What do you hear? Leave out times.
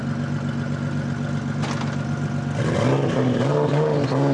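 Two high-powered drift cars, a Flanker F with a VR38DETT twin-turbo V6 and a Toyota GR Supra with a 2JZ-GTE straight-six.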